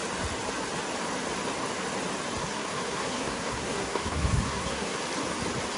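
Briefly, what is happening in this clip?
Small waterfall cascading down smooth rock into a pool: a steady rush and splash of falling water.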